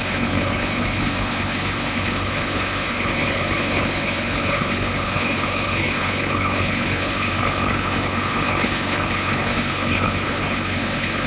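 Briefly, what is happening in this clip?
Sandblasting cabinet in use: a steady hiss of the air-and-abrasive blast over a steady hum.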